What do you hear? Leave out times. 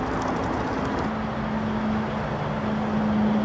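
Steady motorway traffic noise with a vehicle engine running.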